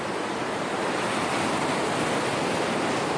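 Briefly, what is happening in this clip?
Ocean surf breaking and washing over rocks along the shore.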